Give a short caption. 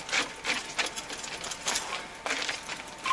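Mountain bike clattering on stone steps as it is hopped from step to step.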